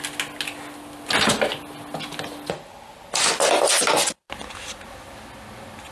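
A cat scrabbling and pouncing on a shaggy rug, the rug scuffing across a wooden floor in scratchy bursts, the loudest about three and a half seconds in, then cutting off suddenly.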